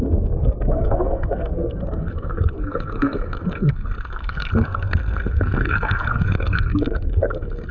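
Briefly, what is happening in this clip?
Underwater sound picked up by a snorkeler's GoPro: water gurgling and sloshing around the camera.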